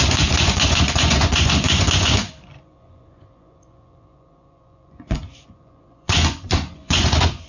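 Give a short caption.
Olivetti Lettera 32 manual portable typewriter being typed on.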